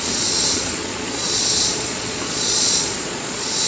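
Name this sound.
insects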